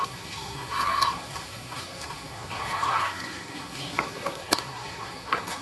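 Chickens clucking now and then, with a few sharp clicks from a knife cutting sponge gourd.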